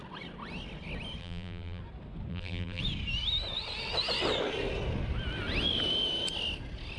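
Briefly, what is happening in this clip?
Redcat Kaiju 1/8-scale 6S RC monster truck driving in bursts.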